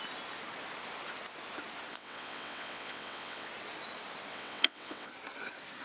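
Risotto being stirred with a wooden spatula in a frying pan on a wood-burning stove as butter is worked in, a steady soft sizzle and scrape. A sharp knock about five seconds in.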